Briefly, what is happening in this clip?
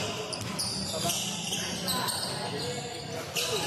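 Basketball game in a large, echoing gym: a ball bouncing on a wooden court as it is dribbled, with players' shoes on the floor and voices calling out throughout.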